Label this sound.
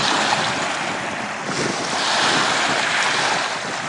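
water waves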